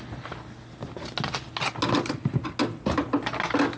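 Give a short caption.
Irregular clicks, knocks and rubbing close to the microphone, over a steady low hum.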